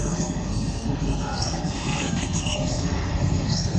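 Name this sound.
birds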